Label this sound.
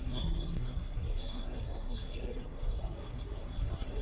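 ocean surf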